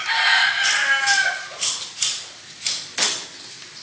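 A rooster crowing once, a long call that drops in pitch at its end, followed by a string of sharp taps about three a second.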